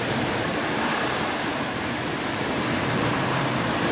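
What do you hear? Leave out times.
Model trains running on a tabletop layout: a steady whir and rattle of small wheels and motors on track, with fine rapid clicking as the N-gauge sleeper train rolls over the rail joints and turnouts.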